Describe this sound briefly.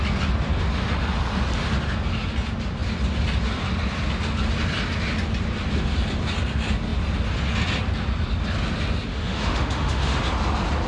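Freight train of boxcars rolling past: a steady rumble of wheels on rail with repeated clicks as the wheels cross rail joints.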